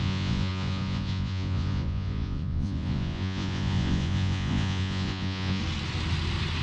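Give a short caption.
Cat 299D3 compact track loader's diesel engine idling.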